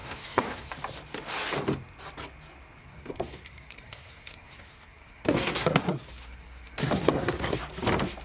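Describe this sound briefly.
Cardboard shipping box being opened and handled by hand: scattered scrapes, rips and rustles of cardboard flaps and tape.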